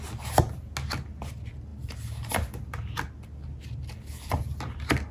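Oracle cards being handled and dealt out onto a card spread: a scattering of faint, short card snaps and taps as they are drawn from a hand-held stack and laid down.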